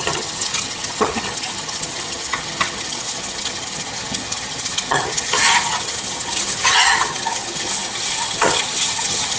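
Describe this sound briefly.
Fried rice with shrimp and vegetables sizzling in a hot nonstick frying pan while a spatula stirs and tosses it, with irregular scrapes and knocks of the spatula against the pan over the steady sizzle.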